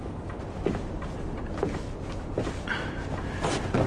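Footsteps across a room: three soft steps a little under a second apart, then a brief rustle near the end.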